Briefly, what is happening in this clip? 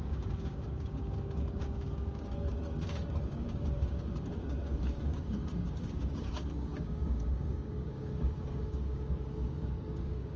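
A train running along the track, heard from the cab: a steady low rumble of the engine and wheels on the rails, with an occasional click.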